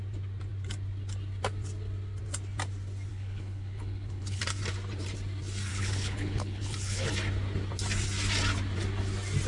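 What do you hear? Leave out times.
Hands handling a laptop screen cable and pressing its connector into the motherboard socket: scattered small clicks.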